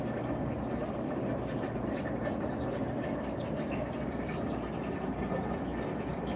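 Steady bubbling and trickling of aquarium water from an air-driven sponge filter, with small scattered pops over a low steady hum.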